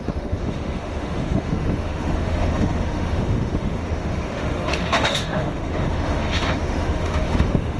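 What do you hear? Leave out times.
Diesel shunter 507 moving slowly at low speed, its engine running with a steady low rumble.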